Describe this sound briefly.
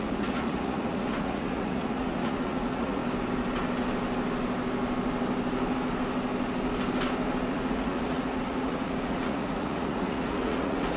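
Bus engine running steadily under road noise, heard from inside the driver's cab.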